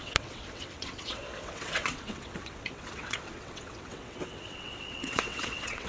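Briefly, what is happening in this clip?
Hands rummaging through wet mud and water hyacinth: irregular squelches, small wet slaps and the rustle of leaves and stems.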